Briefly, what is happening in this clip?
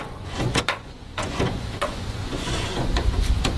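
Fiberglass fish tape being fed off its reel frame up through a hole in the soffit: irregular clicks, knocks and scraping as the rod slides through and rattles against the reel, over a low rumble.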